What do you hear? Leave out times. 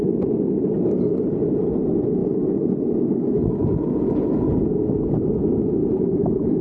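Street luge's urethane wheels rolling fast on asphalt, a steady low roar mixed with wind rushing over the microphone.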